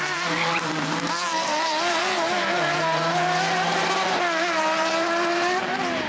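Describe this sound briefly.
Rally car engines revving hard, the pitch climbing and dropping again and again through gear changes and lifts, with tyre squeal as the cars slide through the turns.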